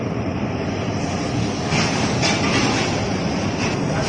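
Commercial kitchen background noise: a steady low rumble with a few light knocks.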